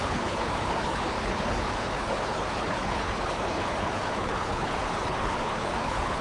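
Steady outdoor ambient noise: an even rushing hiss with no distinct events.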